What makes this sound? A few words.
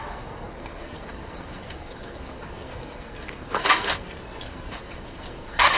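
pouring water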